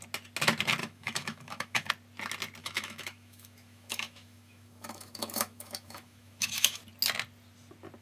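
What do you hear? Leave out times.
Irregular small clicks, taps and rustles of paint tubes, caps and a brush being handled on a plastic palette and wooden table.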